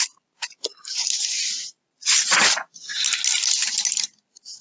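A book's paper pages rustling and crackling as the book is handled and lowered, in several short bursts with a few sharp clicks.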